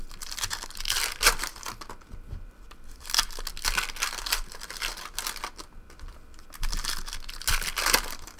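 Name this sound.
card pack wrapper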